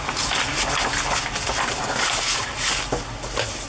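Paper and card pages being handled and shifted by hand on a cutting mat: a string of soft rustles and taps.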